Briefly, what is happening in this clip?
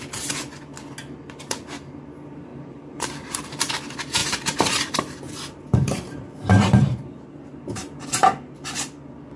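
Brown packing tape being peeled and torn off a styrofoam box, with the foam rubbing and scraping as the box is handled and worked open, in irregular bursts.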